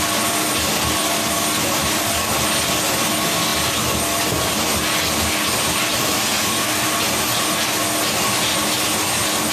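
Parkside PWD 30 B1 1500-watt wet and dry vacuum cleaner running steadily with a constant whine. Its soft-area nozzle is worked back and forth over fabric couch cushions, sucking up scattered debris.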